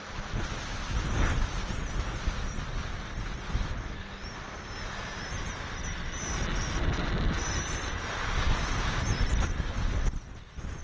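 Wind rushing and buffeting the onboard microphone of a ParkZone T-28 Trojan electric foam RC plane in flight, with a faint, wavering high whine from its electric motor above it. The rush drops suddenly about ten seconds in.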